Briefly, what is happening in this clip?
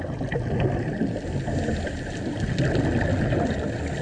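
Muffled underwater rumble and water noise picked up by a GoPro inside its waterproof housing while diving, dense and low and rising and falling unevenly.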